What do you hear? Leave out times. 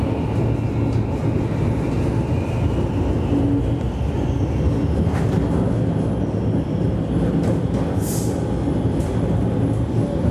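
Alstom Citadis low-floor tram running along street track, heard from the driver's cab: a steady rumble of wheels on rail, with faint whines that rise and fall in pitch.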